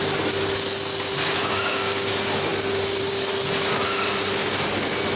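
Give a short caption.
Kolbus DA 240 hardcover casemaker running in production.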